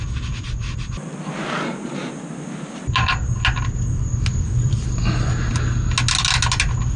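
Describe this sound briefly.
Metallic clicks and clinks of hand tools being handled.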